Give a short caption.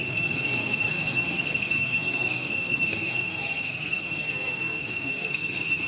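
Steady, high-pitched drone of cicadas in the surrounding forest.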